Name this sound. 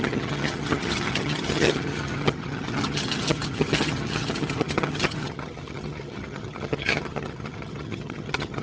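insects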